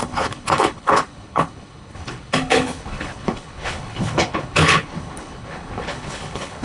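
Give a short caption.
Chef's knife slicing a green bell pepper into strips on a wooden cutting board: sharp knocks of the blade striking the board, two loud ones early.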